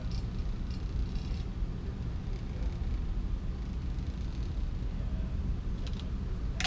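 Steady low room rumble, with a few faint small clicks and a sharper tick near the end.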